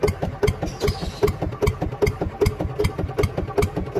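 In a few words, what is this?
tractor engine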